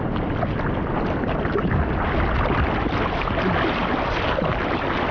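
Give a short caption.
Sea water sloshing and splashing right at a handheld action camera held at the surface while paddling out on a surfboard, with wind buffeting the microphone. A steady, dense wash of water noise full of small splashes, with no single standout event.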